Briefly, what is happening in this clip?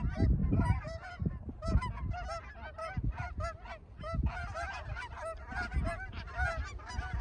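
A flock of Canada geese honking in a dense, continuous chorus of overlapping calls as birds circle and land among others already on the ground.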